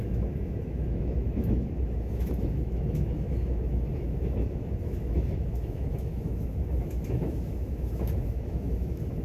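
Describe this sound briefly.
Mugunghwa-ho passenger train running along the line: a steady, even rumble of wheels on rails, with a few faint clicks now and then.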